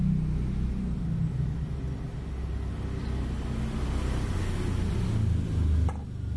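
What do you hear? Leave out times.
Motorcycle engine running while riding, with road and wind noise, rising in pitch a few times as the throttle opens.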